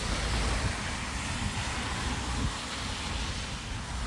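Road traffic passing on a wet street: tyres hissing on the wet asphalt over a low engine rumble.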